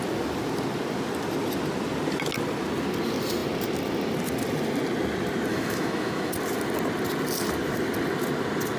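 Steady rushing of a river. About two seconds in, two sharp metallic clinks in quick succession: a metal tool striking rock.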